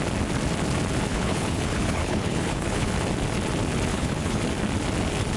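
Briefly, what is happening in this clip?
DJI Phantom 2 quadcopter's electric motors and propellers running steadily, recorded by the GoPro Hero3 carried on the drone, with wind across the microphone.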